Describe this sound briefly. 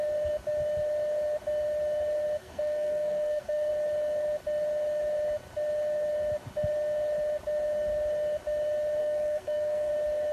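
DCF77 longwave time signal, picked up by a ferrite rod coil and a Teensy 3.6 receiver and played as a steady, mid-pitched audio tone.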